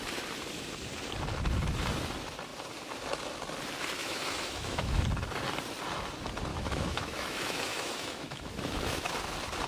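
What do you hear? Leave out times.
Skis hissing and scraping over packed snow, with wind buffeting the microphone in a few low rumbling gusts.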